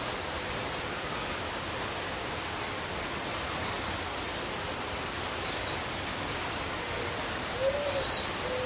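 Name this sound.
outdoor ambience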